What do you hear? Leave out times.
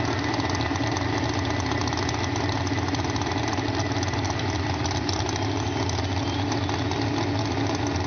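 Chevrolet S-10 pulling truck's engine idling steadily while the truck is hitched to the weight sled before its pull.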